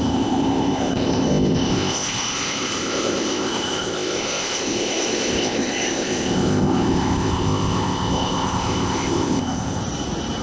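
Jet aircraft noise on an airport apron: a steady rush with several high, steady whining tones. The sound shifts abruptly about a second in and again about nine and a half seconds in.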